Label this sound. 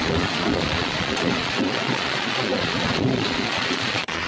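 rain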